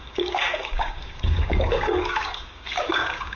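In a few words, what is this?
bathwater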